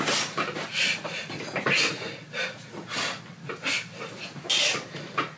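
A man panting and grunting in short, heavy breaths about once a second while straining to push a loaded barbell off his chest on a weight bench.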